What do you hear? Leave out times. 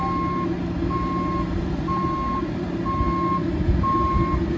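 Trolley bus reversing.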